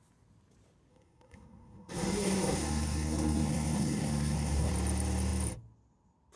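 Cordless drill running steadily, boring a hole up through the van's sheet-metal floor from underneath. It starts about two seconds in and stops abruptly after about three and a half seconds.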